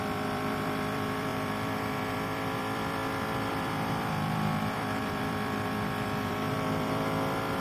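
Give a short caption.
Ducati sport motorcycle's engine running steadily under way, with wind rush over the helmet.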